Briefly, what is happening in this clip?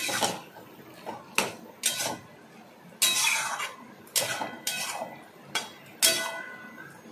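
Flat metal spatula scraping and clicking against a metal wok in irregular strokes while stirring a thick, moist vegetable curry.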